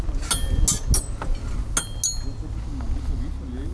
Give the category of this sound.
Sound effects > Objects / House appliances